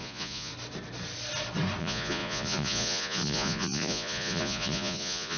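Live edge of a pine dresser top being sanded by hand with a sanding pad: quick back-and-forth rubbing strokes of abrasive on wood, a little stronger from about one and a half seconds in.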